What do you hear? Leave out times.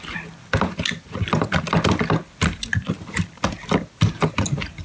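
Homemade slime squeezed and kneaded between the hands, making irregular wet clicks, pops and squelches in clusters with short pauses.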